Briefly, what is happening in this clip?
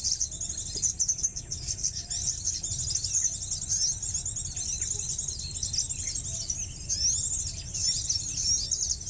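Small birds chirping densely and without pause in quick, high-pitched notes, over a steady high insect-like hiss.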